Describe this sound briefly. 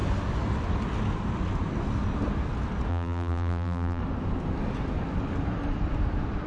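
Road traffic passing by, heard from a moving e-bike, with a low wind rumble on the microphone.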